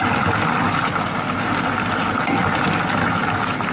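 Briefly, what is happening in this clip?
Korean spicy chicken stew boiling in a pot, with a steady bubbling hiss and scattered pops.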